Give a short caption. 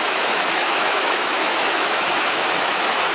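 A 76 m mountain waterfall cascading over rock in thin streams, a steady, even rush of falling and splashing water.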